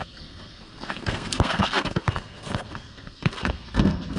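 Basketball bouncing on a court and players' footsteps during one-on-one play: a run of sharp, irregular thuds, with a short high squeak near the end.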